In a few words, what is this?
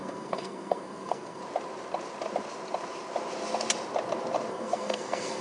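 turn signal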